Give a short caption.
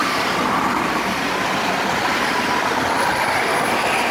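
Road traffic going by, cars swelling and fading one after another.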